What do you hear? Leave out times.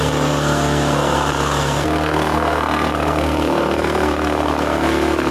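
Morbark tow-behind wood chipper running, its engine holding a steady pitch while branches are fed in and chipped.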